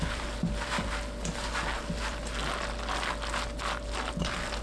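A gloved hand squishing chopped perilla leaves, scallion and chili through thick flour batter in a stainless steel bowl: irregular wet mixing with many small crackles.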